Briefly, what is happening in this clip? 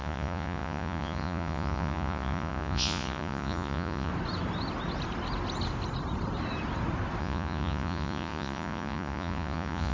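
Many short bird chirps scattered over a steady low rumble.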